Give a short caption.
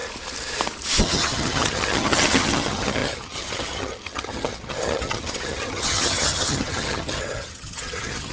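Mountain bike tyres rolling over dry fallen leaves on a dirt trail, an uneven rustling noise, with the bike knocking over bumps now and then.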